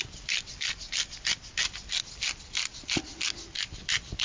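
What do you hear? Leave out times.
Pepper grinder being twisted to grind pepper.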